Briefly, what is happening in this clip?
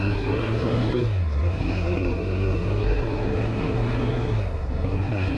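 Kawasaki GTR1400's inline-four engine pulling away from a standstill.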